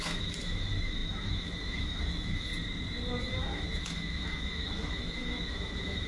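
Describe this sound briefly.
Steady high-pitched insect chirring, like crickets, over a low background rumble, with a few short clicks from a knife paring the skin off a roasted breadfruit.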